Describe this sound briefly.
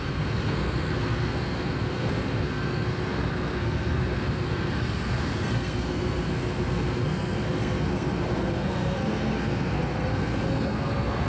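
Steady, loud din of the machinery of a 2000 HP SCR drilling rig, heavy in the low end.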